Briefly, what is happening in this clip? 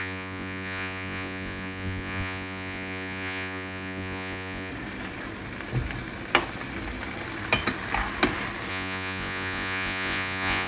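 Spaghetti bolognese sizzling in a hot nonstick pan as it is tossed and stirred with a slotted spatula. Scattered clicks and scrapes of the utensils against the pan sound over a steady frying hiss.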